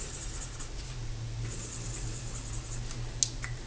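Sharpie felt-tip marker scratching rapidly on a paper card as small circles are coloured in, in two spells of quick back-and-forth strokes, followed by a single click near the end.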